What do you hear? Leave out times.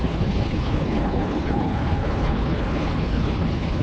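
Tour boat running under way: steady engine drone and rushing water along the hull.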